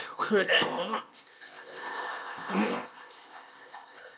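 A man retching and gagging in short voiced bursts, with laughter around him.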